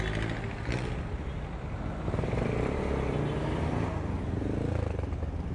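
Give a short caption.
Motorcycle engine idling steadily close by, with traffic passing.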